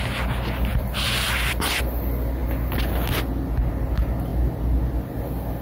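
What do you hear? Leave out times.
Soft rustling and scraping of a terry towel and close handling noise, with a few sharp clicks, over a steady low hum.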